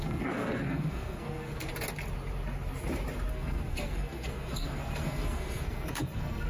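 Engine of a fork-equipped loader running steadily as the machine moves across the scrapyard, with a brief rush of noise about half a second in and a few sharp metal knocks.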